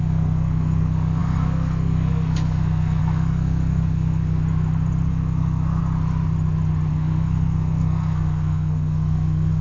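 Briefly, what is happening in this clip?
Car engine idling steadily with an even, low hum, heard from inside the car.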